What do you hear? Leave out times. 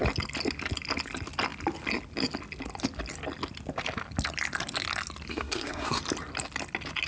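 Close-miked chewing of spicy tteokbokki and gopchang (intestines) in thick sauce: sticky, wet smacking and squelching mouth sounds, one mouthful after another.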